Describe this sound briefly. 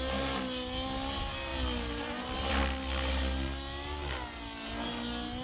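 Nitro RC helicopter (SAB Goblin Raw Nitro) in aerobatic flight: its OS 91HZ-R two-stroke glow engine and Rotortech Ultimate 700 main blades give a continuous pitched drone.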